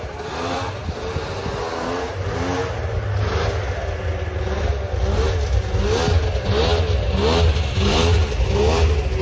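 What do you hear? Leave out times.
1996 Arctic Cat ZRT 600 snowmobile's three-cylinder two-stroke engine warming up just after a cold start at minus ten degrees. Its speed surges up and down in a regular loping rhythm as it grows louder.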